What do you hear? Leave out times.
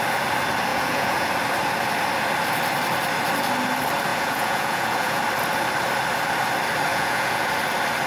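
A small motor running with a steady whir and hiss that never changes.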